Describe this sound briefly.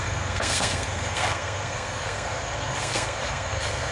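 Shovel scooping wood shavings and tipping them into a wheelbarrow.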